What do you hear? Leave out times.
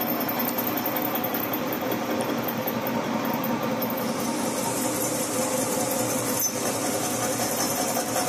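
Horizontal boring mill's single-point boring bar cutting steel in a weld-repaired pin bore, a steady machining noise with a fast, even rattle. It is the first pass after touch-up welding, with the cutter hitting hard, chilled weld spatter, which is hard on the cutter.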